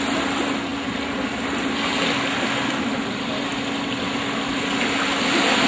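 Seaside wind and surf noise on the microphone, swelling slightly about halfway through and again near the end, over a steady low hum.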